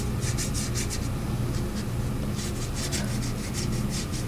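Round watercolor brush stroking across watercolor paper in short, light horizontal strokes: soft scratchy swishes coming in two runs, one near the start and a longer one in the second half. A steady low hum runs underneath.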